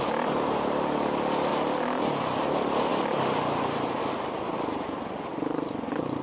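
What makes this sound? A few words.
motorcycle engine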